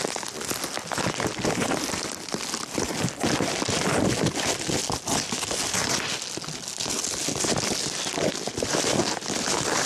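A package being torn open by hand: irregular crinkling and crackling of wrapping with sharp snaps and rips as the tape is pulled away.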